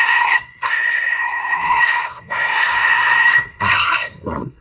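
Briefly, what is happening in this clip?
Juliana mini pig squealing while being carried in someone's arms.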